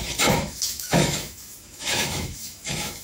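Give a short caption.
Steel trapezoidal leadscrew of a SAJO milling machine being worked by hand through its nut: a long, irregular run of metal scrapes and clicks as the nut is forced over the last threads. The thread is worn and binds the nut.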